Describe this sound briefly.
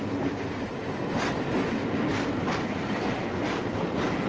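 Pullman passenger coaches rolling past at close range: a steady rumble of wheels on rail, with a continual clickety-clack of wheels over rail joints.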